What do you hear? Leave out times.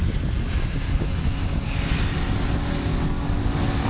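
Engines of several sport motorcycles at speed on a race track.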